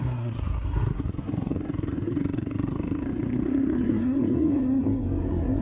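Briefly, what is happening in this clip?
Enduro motorcycle engine ridden hard off-road.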